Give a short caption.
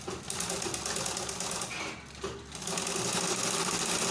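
Sewing machine stitching through the gathered fabric and elastic of a skirt waistband.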